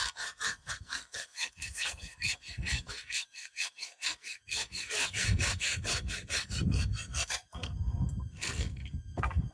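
Hand saw cutting dry branches for firewood, in fast, even back-and-forth strokes of about four to five a second. The sawing stops about seven and a half seconds in, and a couple of separate knocks follow.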